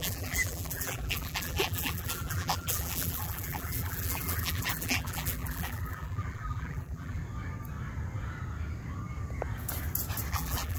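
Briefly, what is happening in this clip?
Toy poodle puppy moving about on pea gravel: quick crunching clicks of gravel underfoot, with a few short puppy whimpers.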